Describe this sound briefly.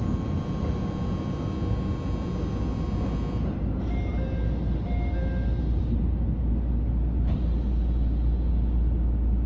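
JR 313 series electric train running steadily along the line, its continuous low rumble heard from inside the leading car.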